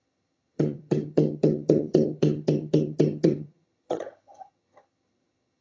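A hammer striking a 15/16-inch socket used as a driver, tapping a new ball bearing into a lawn mower wheel hub: about eleven quick metal-on-metal blows at roughly four a second, then one more single blow.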